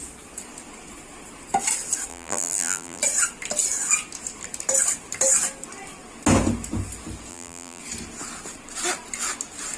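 A steel spoon scraping and clinking against a steel pan and a mesh strainer while jaggery syrup is strained, with one loud knock about six and a half seconds in.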